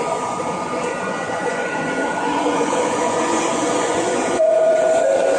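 Nagoya Municipal Subway 3000 series train noise, steady, with several faint steady tones running through it. About four and a half seconds in, a loud two-note tone sounds for about a second, a higher note stepping down to a lower one.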